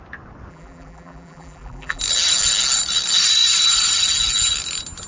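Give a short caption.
Spinning reel's drag buzzing as a hooked fish strips line against the bent rod, in two runs.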